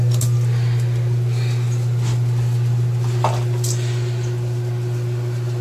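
Electric foot spa basin humming steadily with a low mains-pitched motor drone, with a few faint knocks and splashes from the feet in the foamy water.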